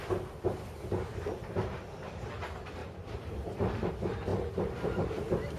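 Inside a moving vehicle's sleeper compartment: a steady low rumble with irregular knocks and rattles throughout.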